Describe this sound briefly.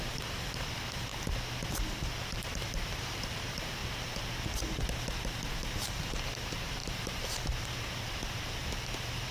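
Stylus tapping and scratching on a tablet screen during handwriting: irregular light clicks over a steady background hiss and low hum.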